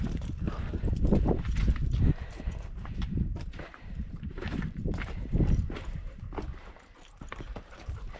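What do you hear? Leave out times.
Wind rumbling on the microphone, with footsteps and trekking-pole clicks on rock as a hiker climbs a rocky path.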